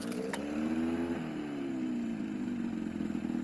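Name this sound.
outboard motor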